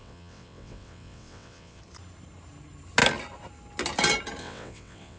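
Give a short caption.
Eggs frying quietly in a pan on a gas camp stove.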